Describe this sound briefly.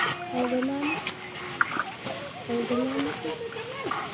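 Voices of people talking in the field, pitched and rising and falling throughout, with scattered sharp clicks and rustles from rice stalks being cut and handled during a hand harvest.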